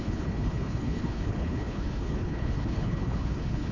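Water rushing over a low-head dam spillway: a steady, unbroken roar, heaviest in the low end.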